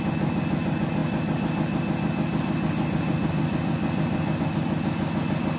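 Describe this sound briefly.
Candy front-loading washing machine running mid-cycle with water in the drum, overloaded with about 8 kg in a 7 kg machine: a steady mechanical hum.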